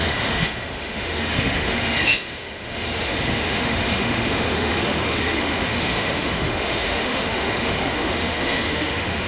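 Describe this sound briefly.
Amtrak passenger train rolling past with a steady rumble.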